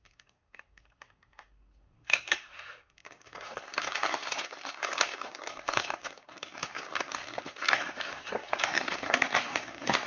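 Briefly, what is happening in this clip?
Clear plastic packaging crinkling as it is handled and pulled open.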